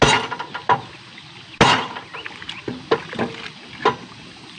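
A hammer striking the bent steel handlebar of a Quick E85 hand tractor, about five sharp blows at uneven intervals, the loudest near the start and about two seconds in, each with a short metallic ring. The blows are meant to knock the bent handlebar back into line without removing it, and the metal is resisting.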